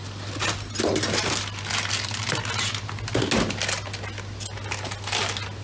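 Plastic bags and packaging crinkling and rustling in irregular bursts as someone rummages through a plastic storage box, with a couple of sharper knocks about three and a half seconds in.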